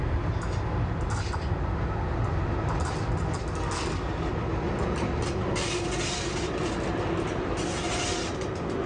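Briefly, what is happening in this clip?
VL10 electric locomotive and its train passing close by.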